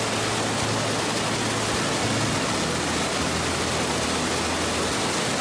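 River rapids rushing over rocks close by: loud, steady whitewater noise.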